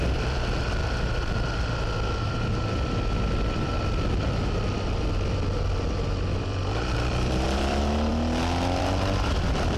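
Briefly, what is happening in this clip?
Loud wind rush on the microphone of a camera riding a vehicle down a mountain road, with an engine running underneath.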